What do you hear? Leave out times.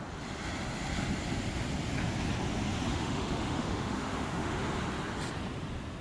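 Pacific Ocean surf breaking and washing up a sandy beach.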